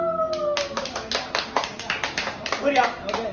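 One long held vocal note, sliding up at the onset and easing slightly downward before it fades just over half a second in, gives way to a small group clapping unevenly, with voices mixed in.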